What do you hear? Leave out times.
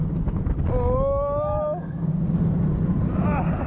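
Steel roller coaster car running along its track with a steady low rumble. Over it come a rider's repeated wordless calls and whoops, several of them long falling wails.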